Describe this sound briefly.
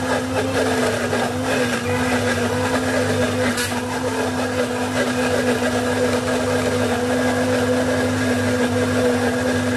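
Electric blender's motor grinding shallots, garlic, ginger and lemongrass to a paste with no water added.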